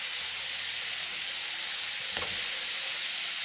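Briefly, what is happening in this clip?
Potato sticks dropped into hot vegetable oil, which starts sizzling suddenly and keeps frying with a steady hiss.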